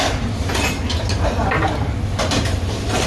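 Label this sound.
eating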